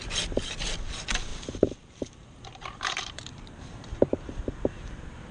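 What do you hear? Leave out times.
Rigging rope and wood scraping and rubbing against the oak trunk as a cut section hangs and swings on the line, with scattered light clicks and knocks of metal climbing hardware.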